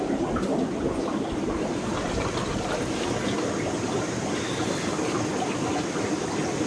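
Running water trickling and splashing steadily, with a few faint clicks.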